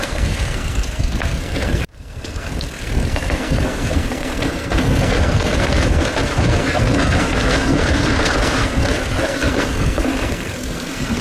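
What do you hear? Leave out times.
Mountain bike riding down a dirt singletrack: tyres on dirt and rock, with the bike's chain and frame rattling and clattering, and wind rushing over the camera microphone.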